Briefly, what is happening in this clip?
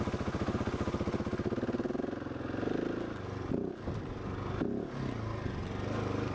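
Husqvarna 701 Enduro's single-cylinder four-stroke engine running under way, its note rising and falling with the throttle.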